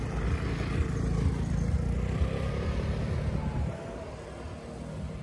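A small motor scooter passing close by and pulling away, its engine noise dropping off about three and a half seconds in.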